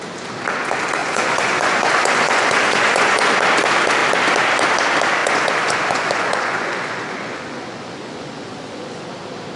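Audience applauding, with one person's claps much louder and closer than the rest, keeping a steady beat of about four or five a second. The applause starts about half a second in and dies away over a few seconds after the close claps stop.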